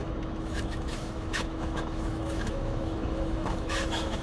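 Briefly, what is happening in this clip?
Small clicks and knocks of handling.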